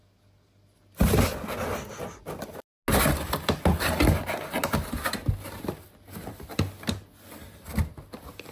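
A kitten scrambling into and through a cardboard box: the cardboard flaps rustle, scrape and knock with many quick clicks as it moves. The sound starts suddenly about a second in.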